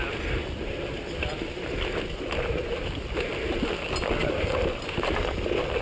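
Mountain bike rolling fast down a dirt singletrack: tyres on the trail and the bike rattling over roots and rocks, with wind rumbling on the microphone. A few sharp knocks break through, the loudest about four seconds in.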